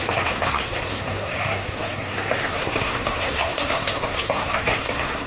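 A utensil stirring and mashing a thick, wet pumpkin-and-potato mash with cheese in a glass bowl: soft squelching and scraping with light irregular clicks against the glass.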